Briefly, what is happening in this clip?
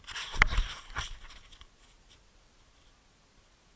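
Handling noise on a small action camera: bouts of scraping, rubbing and knocks against its body as it is picked up and turned around.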